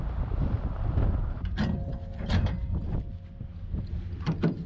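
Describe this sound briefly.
Pickup truck driving on a gravel road towing a header cart, with wind rushing over the microphone.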